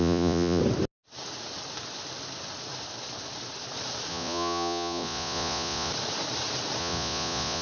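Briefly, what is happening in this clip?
Small waterfall pouring onto rocks and a shallow pool: a steady rush of splashing water, cut off by short silent breaks.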